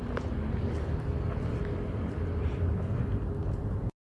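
Outdoor city street ambience: a steady low rumble, with a single sharp click about half a second in.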